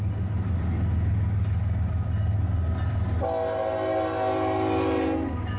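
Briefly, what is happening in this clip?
Norfolk Southern diesel locomotives passing close with a heavy engine rumble, sounding several horn blasts.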